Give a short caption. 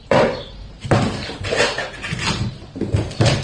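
Kittens playing with a cardboard box: a run of irregular knocks and bumps as the box is batted and pushed.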